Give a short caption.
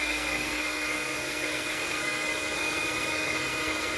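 Master Chef electric hand mixer running, its beaters whisking raw eggs in a stainless steel bowl with a steady motor whine.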